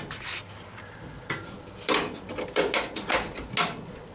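A run of sharp clicks and knocks, about seven, most of them bunched between two and four seconds in, from hands working fittings in a vehicle cab.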